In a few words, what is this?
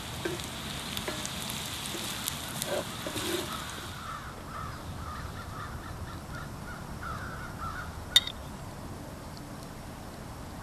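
frying food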